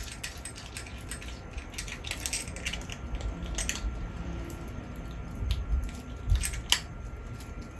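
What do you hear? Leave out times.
Irregular small clicks and taps of a wristwatch and its bracelet being handled, with a few sharper clicks late on.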